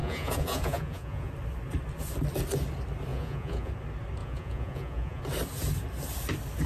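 Light knocks and clicks of objects being handled, scattered and sharpest near the end, over a steady low rumble.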